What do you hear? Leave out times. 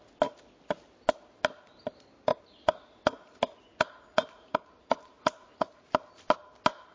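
Hatchet blows on a wooden pole.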